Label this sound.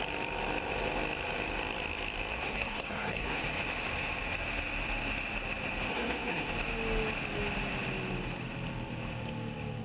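ATV engine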